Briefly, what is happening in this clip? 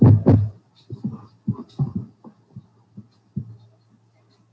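Scattered low thumps and knocks picked up by a computer microphone.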